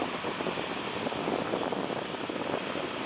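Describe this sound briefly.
Steady rushing jet noise from a Boeing 777-300ER's GE90 turbofan engines as the airliner rolls past, mixed with wind buffeting the microphone.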